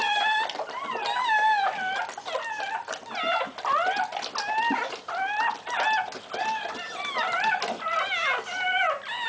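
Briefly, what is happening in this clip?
Newborn English Bull Terrier puppies squealing and whimpering without a break: many high, wavering cries overlapping one another.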